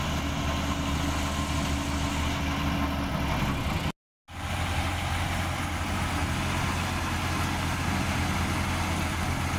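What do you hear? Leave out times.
Tractor engine running steadily, driving a PTO-shaft irrigation water pump.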